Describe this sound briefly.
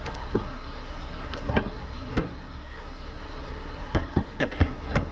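A truck engine idling steadily, with sharp metal clanks and knocks at irregular intervals over it: a steel winch bar working the strap winches on a flatbed trailer.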